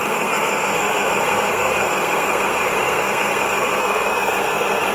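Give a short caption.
Engine sound of a radio-controlled MAN tractor truck pulling a low-loader trailer, running steadily.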